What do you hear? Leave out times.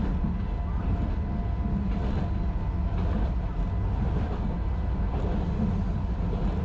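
Sangi Railway Hokusei Line narrow-gauge (762 mm) electric train running at speed, heard from inside the driver's cab. A steady low rumble, with the wheels clicking over rail joints at uneven intervals and a steady high hum.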